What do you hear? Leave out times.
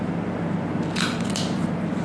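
Small sharp clicks from handling an adhesive plaster and its wrapper as it is put on the skin.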